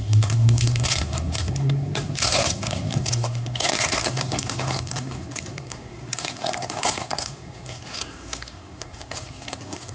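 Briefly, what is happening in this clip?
Cardboard trading-card box being opened and foil card packs torn open: irregular crinkling and tearing with sharp ticks and taps.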